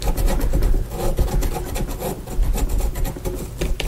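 Pumpkin being carved by hand: a blade scratching and scraping at the rind in quick, irregular strokes.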